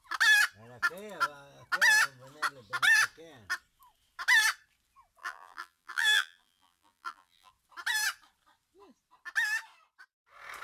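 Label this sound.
fowl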